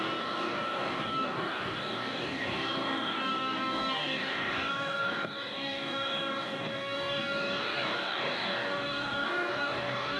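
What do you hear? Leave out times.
Radio-controlled model helicopter's small engine running at high revs: a steady high-pitched whine with many even overtones, its pitch wavering slightly as the helicopter manoeuvres.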